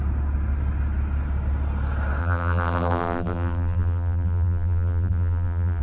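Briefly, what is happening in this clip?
Road traffic passing, heard from inside a parked car over a steady low rumble. Three vehicles go by.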